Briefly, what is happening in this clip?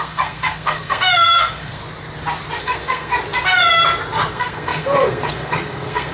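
A chicken cackling.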